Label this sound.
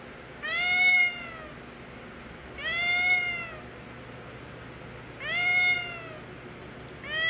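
cat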